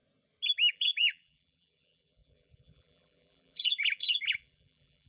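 Sooty-headed bulbul (kutilang) calling in two short bursts, each of quick whistled notes that drop in pitch: four notes about half a second in, then five or six faster notes about three and a half seconds in.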